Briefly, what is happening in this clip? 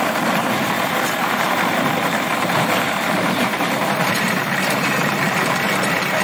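Motorized rail cart running steadily along the track: an even, loud engine-and-travel noise with no breaks.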